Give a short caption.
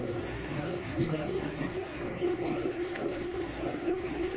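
Northern cardinal nestlings begging at the nest.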